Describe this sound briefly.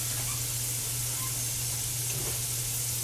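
Diced sweet potatoes frying in oil in a skillet, a steady sizzle, with a steady low hum beneath it.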